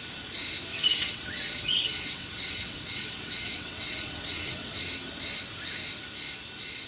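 An insect chirping in an even rhythm of about two high-pitched pulses a second, with a few faint bird chirps about one and two seconds in.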